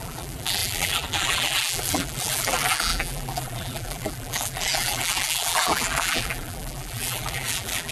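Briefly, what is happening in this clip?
Sheets of printed craft paper rustling and sliding against each other as they are leafed through one at a time, faint, with irregular louder swishes and a few sharp taps.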